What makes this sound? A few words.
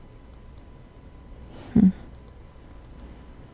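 computer mouse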